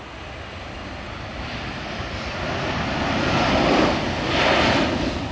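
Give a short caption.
Airbus A320-214's CFM56 jet engines running as the airliner moves past on the runway.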